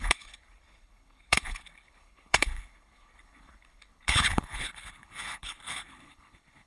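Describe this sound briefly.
Shotgun shots at ducks overhead.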